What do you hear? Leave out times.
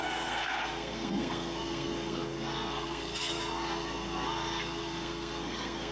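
Heavy-equipment diesel engine running steadily, with a few short louder bursts of noise over it.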